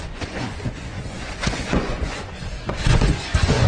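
Cardboard shipping box being opened by hand and its foam packing insert pulled out: scraping and rustling with some heavier knocks, loudest from about three seconds in.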